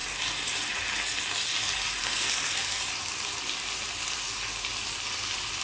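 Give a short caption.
Food frying in hot oil in a pan.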